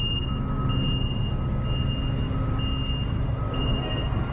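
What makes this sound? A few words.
reversing alarm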